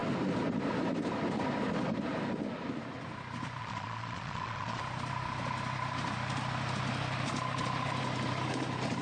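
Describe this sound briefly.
Miniature railway train running along a raised track, with wheel noise on the rails and a faint steady whine.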